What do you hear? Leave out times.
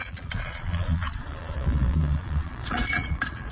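Irregular clicks and light metallic clinks from hand work with roofing hardware and tools, over a low rumble.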